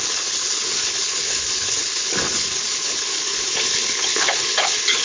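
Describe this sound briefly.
A sofrito of onion, garlic, ají paste and strips of bell pepper sizzling steadily in hot oil in a pot.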